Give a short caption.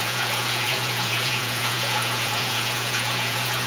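Aquarium filter running: a steady rush of moving water over a low, steady hum.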